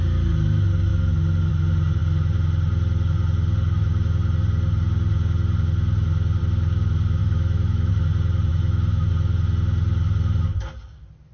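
BMW R1200R boxer-twin motorcycle engine idling steadily at an even pitch just after starting. It is switched off about ten and a half seconds in, and the sound stops abruptly.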